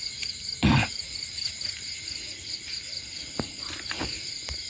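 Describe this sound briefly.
Night insects chirping in a steady, evenly pulsing high trill. A few thumps and rustles break in.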